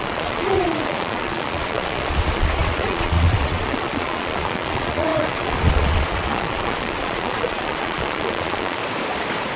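Shallow rocky creek flowing, a steady rush of water, with two spells of louder low noise about two and a half and five and a half seconds in, as a man wades through it.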